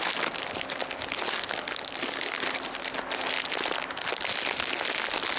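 Plastic packaging of a ready-made burger crinkling and rustling irregularly as it is handled and opened.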